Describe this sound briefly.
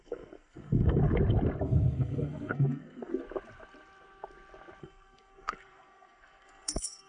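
Underwater sound picked up by a diver's camera.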